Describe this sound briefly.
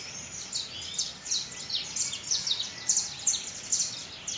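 Several songbirds chirping and singing in a dense chorus of rapid high chirps.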